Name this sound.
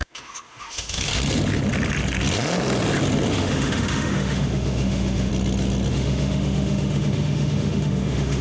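engine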